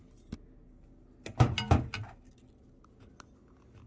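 Handling noise: a light click, then a short clatter of sharp knocks from hard objects about one and a half to two seconds in, followed by a few faint ticks.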